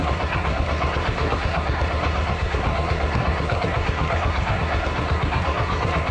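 Small tractor engine idling with a steady, rapid, even chug, about eight beats a second.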